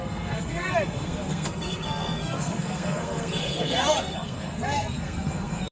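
Crowd of men talking over one another, with a few louder calls standing out, over a steady low rumble.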